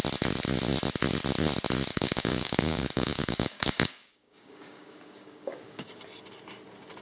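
Ruhmkorff induction coil discharging across a spark gap between a flat metal disc and a brass ball: a loud, rapid crackling buzz of sparks that cuts off suddenly about three and a half seconds in.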